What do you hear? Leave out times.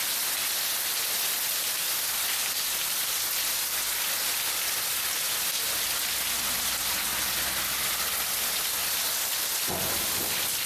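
Heavy rain falling steadily onto a street covered in running water, a constant hiss.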